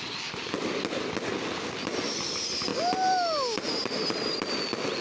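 Fireworks display: dense crackling and popping of bursting shells, with a high thin whistle running for a few seconds from about two seconds in, falling slightly in pitch.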